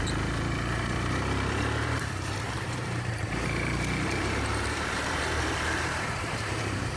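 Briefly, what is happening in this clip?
ATV (four-wheeler) engine running under way while being ridden, its note rising and falling as the throttle changes.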